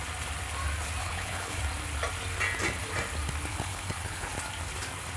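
Food sizzling in a frying pan on an electric hot plate, a steady hiss with a few light clicks and rattles around the middle.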